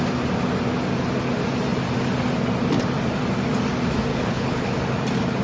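Machinery of a biochar production line running steadily: screw conveyors with their chain drives and motors give an even mechanical hum with a low, constant drone. A faint click comes about three seconds in.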